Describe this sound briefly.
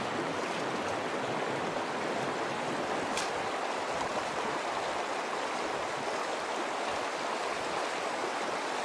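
Shallow, rocky river rushing over stones.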